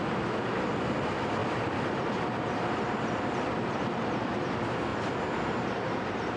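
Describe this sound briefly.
Heritage passenger train crossing a steel truss rail bridge: a steady, loud rumble and rattle of carriage wheels on the bridge.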